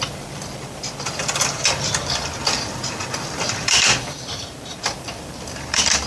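Motor-driven wooden marble-run automaton running, its mechanism clicking and its marbles clacking as they are lifted and roll down the run. There are two sharp clacks about three and a half seconds in and a double clack near the end.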